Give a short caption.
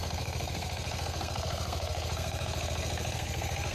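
An engine running steadily with a low, even pulsing.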